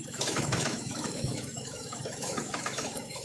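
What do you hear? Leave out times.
Motorcycle engine running while riding over a rough gravel road, with rattling and scattered knocks from the jolting ride.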